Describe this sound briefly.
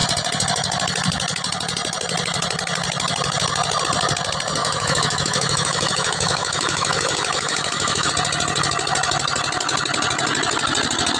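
Single-cylinder diesel engine of a công nông farm truck running steadily under load as it hauls a heavy pile of corn stalks across soft ploughed ground.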